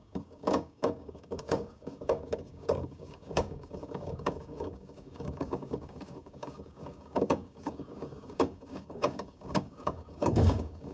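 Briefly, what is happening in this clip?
Screwdriver working the screws out of a plastic consumer unit (fuse board) cover: a long run of irregular small clicks and scrapes.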